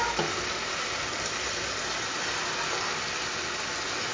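Onions, capsicum and tomatoes sizzling steadily as they fry in an aluminium pot on a gas stove.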